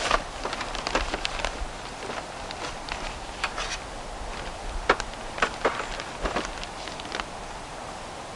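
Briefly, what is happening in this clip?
Fabric carry case rustling and crinkling as the rolled-up aluminum tabletop of a camp table is packed into it, with scattered sharp clicks and light rattles from the aluminum pieces, in uneven short bursts.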